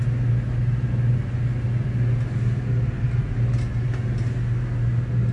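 Gas stove burner running under a wok, giving a steady low hum, with a couple of faint clinks of the metal ladle against the pan about three and a half seconds in.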